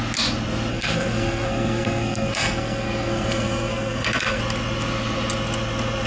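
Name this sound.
pry tool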